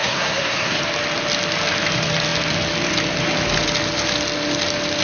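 Boiled noodles being tossed and stir-fried with vegetables and chicken in a hot oiled wok: steady sizzling with many small crackles, over a thin steady tone.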